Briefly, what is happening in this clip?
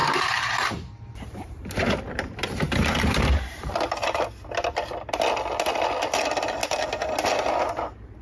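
Plastic toy cars being handled and knocked together in a cardboard box, with many irregular clicks, knocks and rattles.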